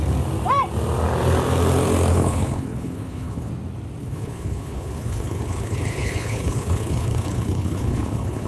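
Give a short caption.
Small go-kart engines running as karts lap the track, the sound swelling as a kart passes close.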